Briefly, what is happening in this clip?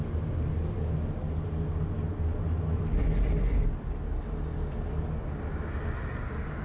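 Gondola cabin riding along its cable: a steady low mechanical rumble.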